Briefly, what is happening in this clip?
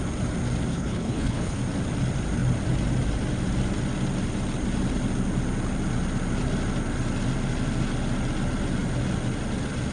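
Steady hiss of heavy rain with a low engine drone from a light propeller aircraft arriving. The sound holds even, with no sudden events.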